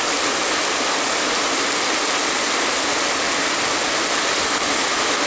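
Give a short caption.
Heavy rain falling steadily, a dense, even hiss of the downpour.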